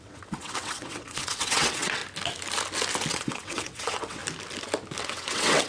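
Plastic bag wrapping a telescope-mount counterweight, crinkling and rustling in irregular bursts as it is handled and pulled out of its foam packing; louder from about one and a half seconds in.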